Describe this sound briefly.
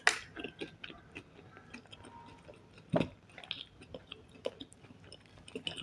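A person chewing and biting into a pastry close to the microphone: soft crunches and mouth noises come in scattered short bursts.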